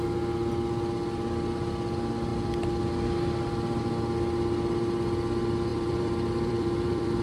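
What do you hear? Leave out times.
Hydraulic power unit of a scrap metal baler press, with its electric motor and pump running steadily. It gives a constant hum with a few steady tones that do not change in pitch.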